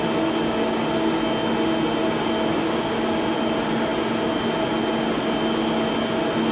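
Steady whirr and hum of a cinema projection booth's running projector cooling fans, several constant tones over an even rush of air.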